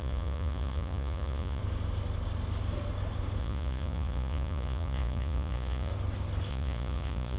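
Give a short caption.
An engine running steadily with a low, even drone.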